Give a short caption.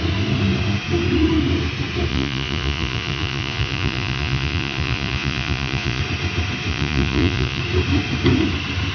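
FLSUN Q5 delta 3D printer printing in PLA: its stepper motors whine, the pitch wavering up and down as the print head moves, over a steady hum from the running printer and its fans.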